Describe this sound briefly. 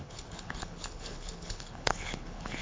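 Small paring knife cutting the peel off a root vegetable: faint, irregular slicing and scraping strokes with a few sharp clicks.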